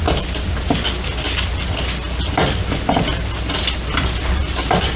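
Vegetable pieces, mostly butternut squash slices, being set by hand into a glass baking dish: irregular light clicks and taps on the glass, with a steady low hum underneath.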